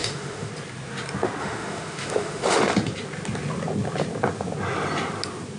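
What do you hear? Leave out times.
A kitten being handled against a fleece top.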